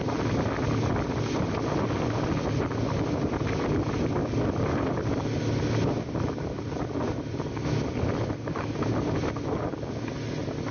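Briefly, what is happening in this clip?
Speedboat's engine running steadily at cruising speed, a loud continuous drone, with water rushing past the hull.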